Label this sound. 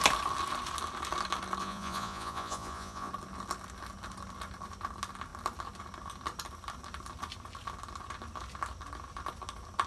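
chemical fire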